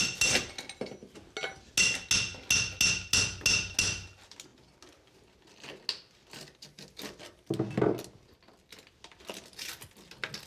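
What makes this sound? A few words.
hammer and chisel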